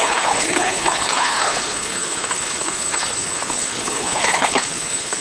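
Skateboard wheels rolling on a concrete bowl, with a few sharp clacks of the board on the concrete, two of them close together about four and a half seconds in.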